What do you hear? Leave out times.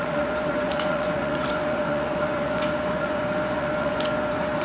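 Carving knife slicing chips from a wooden figure blank: scattered short, crisp snicks, about ten spread irregularly, over a steady background hum.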